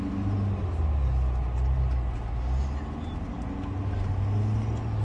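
Steady low rumble of a car's engine and road noise, heard from inside the moving car's cabin.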